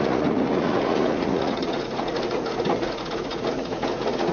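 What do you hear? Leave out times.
Škoda-built class 434.1 2-8-0 steam locomotive under way, heard from its cab: a steady hiss of steam with constant rattling and clanking from the cab and running gear.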